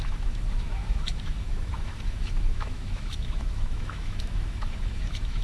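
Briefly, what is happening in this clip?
Kayak paddling on a lake: irregular small splashes and drips from the paddle over a steady low rumble.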